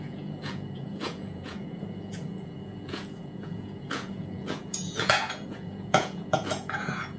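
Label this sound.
cutlery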